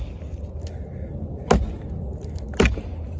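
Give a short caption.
Kobalt 14-inch camp axe with a hickory handle chopping into a dry, barkless log.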